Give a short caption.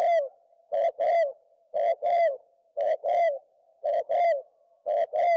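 Spotted dove cooing.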